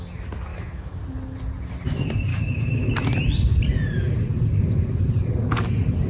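Backyard ambience: birds chirping and insects, with a low rumble that grows louder about two seconds in and a few faint clicks.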